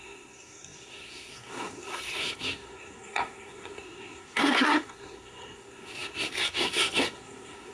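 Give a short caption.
Curved hand pruning saw cutting through a green anting putri (Wrightia religiosa) stem.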